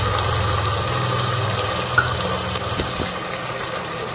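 Lima beans and chopped onions sizzling in hot oil in a pressure cooker, a steady hiss.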